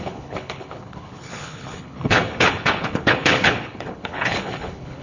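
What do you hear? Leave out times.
A sheet of paper being handled and moved on a tabletop: soft rustling.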